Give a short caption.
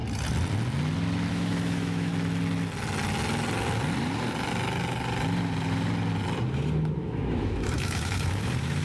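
Several demolition derby trucks' engines running loud, revving up and down over and over as the trucks push against each other.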